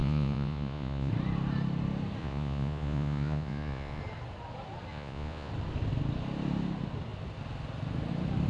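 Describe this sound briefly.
Honda ADV 150 scooter's single-cylinder engine running through city traffic, its pitch rising and falling with the throttle over steady road and wind noise.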